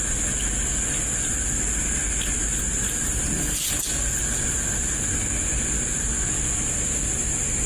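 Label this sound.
kitten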